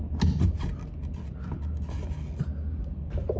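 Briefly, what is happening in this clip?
A slim LED recessed panel light being worked into a round cut-out in a drywall ceiling: small scrapes, rubs and clicks of plastic against the plasterboard.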